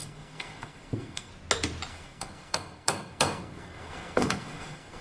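Hammer blows driving a wedge into the split of a shaft coupling to spread it apart: a series of irregular sharp metallic strikes, a few of them loud, each with a brief ring.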